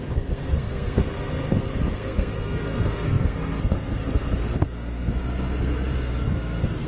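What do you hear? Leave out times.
Motorcycle engine running at road speed under heavy wind noise on the microphone. The engine's pitch drifts up and down.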